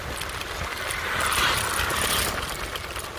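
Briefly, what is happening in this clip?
Riding on a motorbike.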